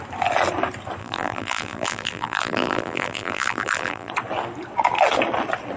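Crisp fuchka (pani puri) shells cracking as they are poked open and bitten, with irregular sharp cracks and crunching from two people eating.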